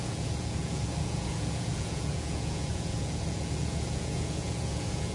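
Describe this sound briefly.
Shoe repair finishing machine running with a steady motor hum, while a shoe's new heel and sole edge are held against its spinning wheel to finish them.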